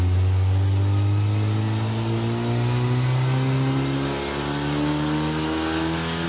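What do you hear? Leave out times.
Sprintex-supercharged Volkswagen Type 1 air-cooled flat-four running on an engine dynamometer, its pitch climbing steadily as it is swept up through the revs under load.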